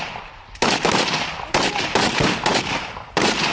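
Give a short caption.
Rifle gunfire from several shooters in ragged bursts.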